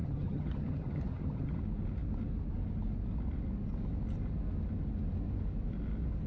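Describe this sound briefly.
Steady low rumble in the cabin of an Airbus A320-232 taxiing, with its IAE V2500 engines running and its wheels rolling over the taxiway. A few faint ticks sound here and there.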